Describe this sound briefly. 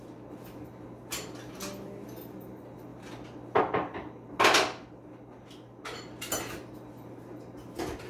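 Hand tools clattering and knocking on a wooden dresser top, as a screwdriver is searched for and picked up. There are about half a dozen sharp clacks with pauses between them.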